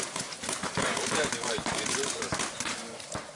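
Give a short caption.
Paintball markers firing irregular rapid strings of sharp pops, mixed with shouting voices.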